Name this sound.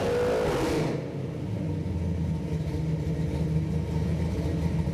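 car engine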